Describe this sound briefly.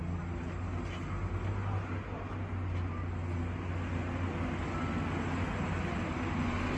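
Hong Kong sixth-generation teak-bodied double-deck electric tram running on street track, heard from the rear of the car.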